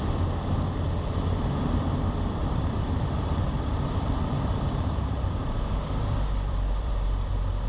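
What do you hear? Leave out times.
Piston engine and propeller of a high-wing single-engine light aircraft heard from inside the cabin in cruise flight: a loud, steady drone mixed with airflow noise.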